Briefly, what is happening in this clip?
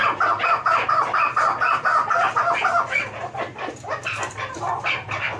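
Chukar partridges calling.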